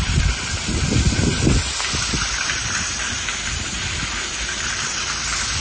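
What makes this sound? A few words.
gushing water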